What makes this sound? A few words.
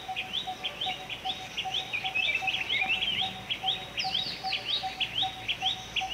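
bird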